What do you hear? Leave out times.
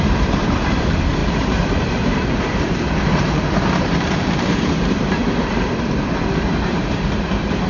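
A freight train of CSX coal hopper cars rolling steadily past, its steel wheels rumbling and clacking on the rails.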